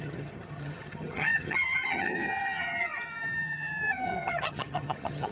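A rooster crowing once: one long call of about three seconds that starts about a second in and drops away at the end.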